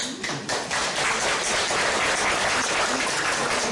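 Audience applauding: many hands clapping, breaking out suddenly and going on steadily.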